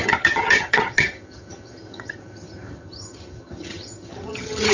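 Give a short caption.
Water poured into a ceramic mug, with a metal spoon clinking against the mug, in several separate bursts with quieter stretches between.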